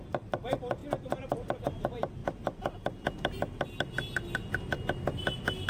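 Large knife rapidly chopping onions and coriander leaves on a wooden chopping block: a steady run of sharp knocks, about six or seven a second.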